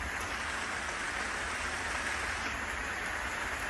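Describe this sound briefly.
Steady spring rain falling, an even hiss.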